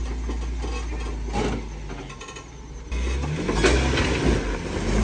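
Off-road vehicle engine running at low speed, then revving up suddenly about two and a half seconds in, its pitch rising, with rattling and crunching from the vehicle working over the terrain.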